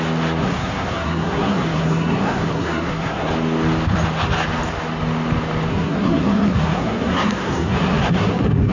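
A steady low hum from a running motor, with a few light knocks in the last couple of seconds as the throwing line is wound onto its plastic line winder.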